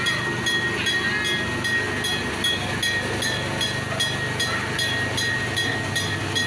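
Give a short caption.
Small amusement-park tourist train running steadily.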